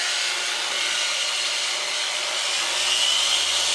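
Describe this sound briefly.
Dual-action polisher running steadily with its pad pressed against painted aircraft skin, a continuous whirring hiss. This is the cutting-polish step of a paint correction, taking oxidation and fine scratches off the paint.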